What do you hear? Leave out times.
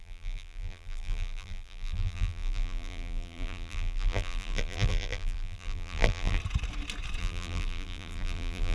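Mountain bike riding down a loose gravel trail: wind rumbling on the camera's microphone, tyres crunching over stones and the bike rattling.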